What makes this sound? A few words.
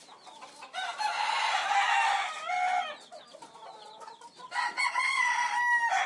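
rooster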